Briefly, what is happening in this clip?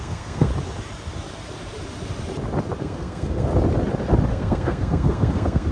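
Wind buffeting the microphone.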